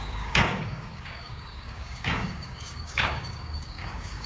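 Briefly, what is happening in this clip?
Shantui DH17C2 crawler bulldozer working: its diesel engine runs steadily under load while the steel tracks squeal and clank. A handful of sharp knocks of steel and rock come through.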